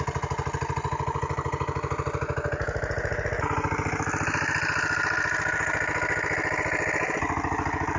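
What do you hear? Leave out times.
Power tiller's single-cylinder diesel engine running steadily under load as its rotary tiller churns the soil.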